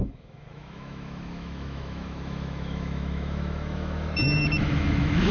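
A 5-inch FPV quadcopter's motors heard from its onboard camera: the high whine drops away at the start as the throttle is cut, leaving a low hum, and near the end the motors spool back up with a whine that rises and falls in pitch. Two brief high steady tones sound, one at the start and one about two-thirds of the way through.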